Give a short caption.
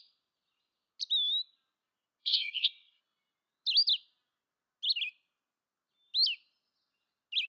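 Red-eyed vireo singing.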